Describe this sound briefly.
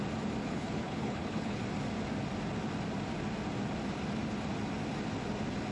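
Gas-fired Frosty T burner running with its flame lit: a loud, steady rush with a faint low hum underneath.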